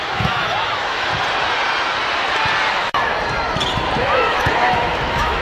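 Live basketball game sound on a hardwood court: a steady crowd murmur, a ball bouncing and short squeaks. There is a brief dropout about two and a half seconds in.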